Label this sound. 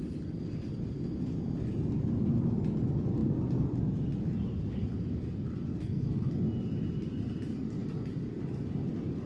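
fighter jet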